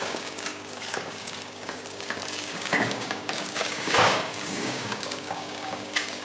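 Packaging being handled as a spray mop is unboxed: crinkling and rustling of cardboard and plastic, with the loudest crackles about two and a half and four seconds in. A faint steady hum runs underneath.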